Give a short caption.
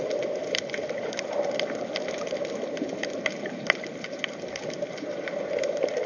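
Underwater sound picked up by an action camera in its waterproof housing: a steady hum with many scattered sharp clicks and crackles.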